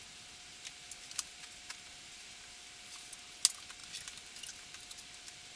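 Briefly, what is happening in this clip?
Books being handled and set on a shelf: scattered, irregular taps and knocks with light rustling, over a faint steady hum.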